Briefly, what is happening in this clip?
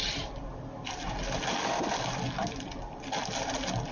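Crinkling of a clear plastic sleeve and rustling of artificial flower stems as a floral bunch is handled and stems are pulled out.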